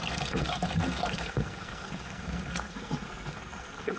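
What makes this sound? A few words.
water tap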